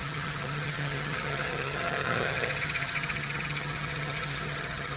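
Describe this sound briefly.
Car driving on a freeway.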